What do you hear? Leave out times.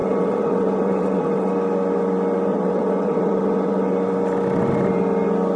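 Hitachi ZX125W wheeled excavator's diesel engine and hydraulics running under work, heard from inside the cab.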